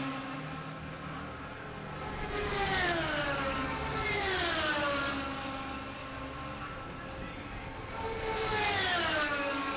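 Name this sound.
race car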